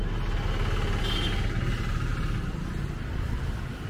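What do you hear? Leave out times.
Road traffic running steadily beside the walkway.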